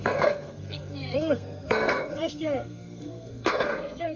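Sledgehammer blows on a heavy steel cylinder, driving it along a steel track in a forcible-entry drill: three clanging strikes about a second and a half apart, each with a short metallic ring.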